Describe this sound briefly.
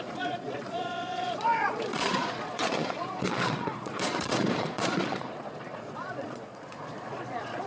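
Black-powder flintlock muskets fired by a line of infantry in a ragged volley.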